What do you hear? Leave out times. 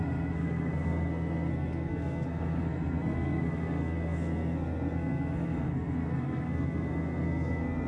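Steady airliner cabin noise in flight: an even drone of engines and airflow, with a thin steady whine high above it.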